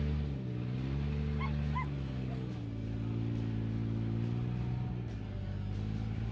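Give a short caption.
Jeep engine revving up and down under load as it crawls up a steep rock slope in reverse, its pitch climbing and dropping several times.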